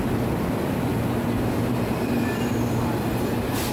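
Electric light-rail train standing at the platform, its equipment giving a steady low hum with a held tone, and a short hiss about three and a half seconds in.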